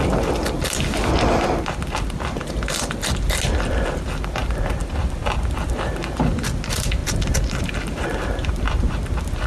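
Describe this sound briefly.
Holland Lop rabbit biting and chewing a hand-held piece of raw carrot.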